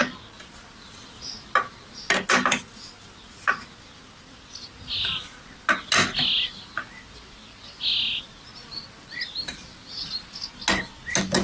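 Scattered metallic clicks and knocks from a hand tool working on a sickle-bar mower's cutter bar, a few at a time with quiet gaps between, the loudest about five and a half seconds in and a cluster near the end.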